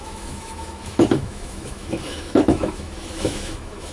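Aluminium Coke cans being set down and shuffled on a wooden table: a few sharp knocks, one about a second in and two close together near the middle, with softer taps between.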